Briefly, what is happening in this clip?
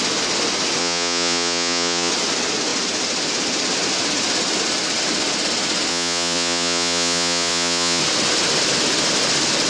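Foxnut dehulling and separating machine line running: vibrating screens, a spiral vibrating elevator and husking units make a steady, loud hiss of machinery over a faint hum.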